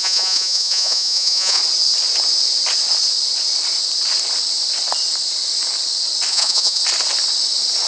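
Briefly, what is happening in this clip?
Footsteps crunching on a dirt forest trail covered in dry leaf litter at a steady walking pace. Throughout, a steady high-pitched chorus of insects.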